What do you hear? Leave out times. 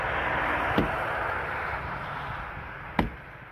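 A small axe chopping into a dead log.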